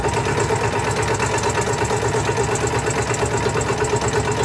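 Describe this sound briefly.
Mechanical die press punching ice cream sticks from wooden veneer sheets, running steadily with a fast, even clatter of strokes.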